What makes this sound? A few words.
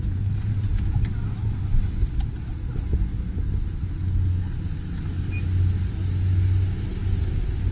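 vehicle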